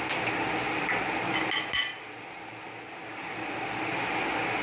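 A few light clinks and taps of a metal measuring spoon and a sauce bottle, over the steady low sizzle of vegetables in a hot wok; the loudest tap comes about two seconds in.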